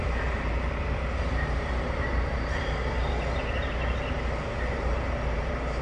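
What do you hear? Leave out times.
Tokyu 2020-series electric train running, heard from inside the car: a steady low rumble from the wheels on the track, with flat whining tones from its Mitsubishi full-SiC MOSFET VVVF inverter and traction motors.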